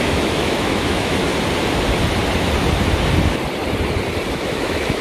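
Hooker River, a grey glacial meltwater torrent, rushing over boulders: a loud, steady roar of water that cuts off suddenly right at the end.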